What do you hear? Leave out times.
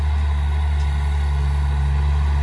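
Tractor engine running steadily under load as it pulls an Amazone Cirrus disc seed drill through dry stubble, growing louder as it approaches.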